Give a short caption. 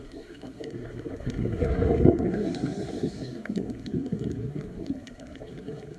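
Scuba diver breathing underwater through a regulator.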